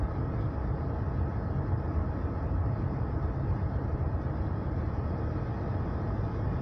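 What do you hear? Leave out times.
Steady road and engine noise of a car driving at speed.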